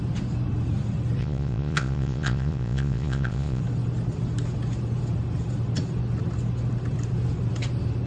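A steady low machine hum throughout, with scattered light clicks and taps as a wooden hand knob is handled and threaded onto a steel bolt on a plywood camera arm.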